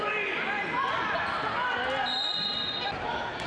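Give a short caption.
Basketball game sounds in a reverberant gym: a basketball bouncing on the hardwood floor, with the voices of players and spectators throughout. Several brief high-pitched squeals cut through a few times.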